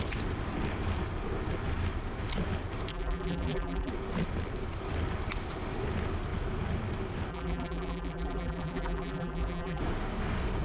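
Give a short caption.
Steady wind rumble on a GoPro's microphone mixed with bicycle tyre noise on asphalt while riding, with occasional light clicks and rattles from the bike going over bumps.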